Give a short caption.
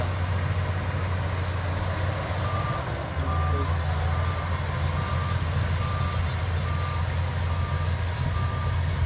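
Shantui crawler bulldozer's diesel engine running steadily as it works.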